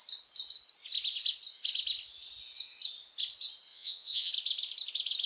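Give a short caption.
A dense chorus of songbirds chirping and singing, with rapid high-pitched calls overlapping without pause.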